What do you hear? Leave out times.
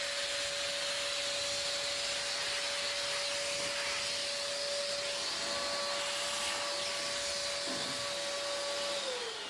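Blower motor running steadily with a high whine and a rush of air, blowing husks and dust off bird seed.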